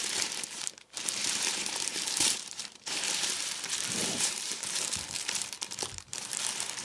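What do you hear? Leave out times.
A few short paper rustles as a small instruction booklet's pages are flipped.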